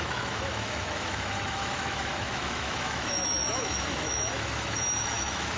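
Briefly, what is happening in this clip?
Fire engine's diesel engine running steadily at low speed as the truck rolls past, a continuous low rumble.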